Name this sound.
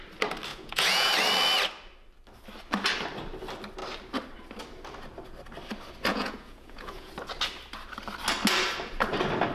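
impact driver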